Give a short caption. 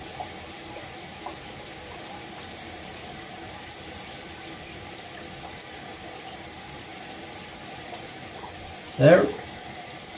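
Bathroom tap running steadily into the sink, faint and even.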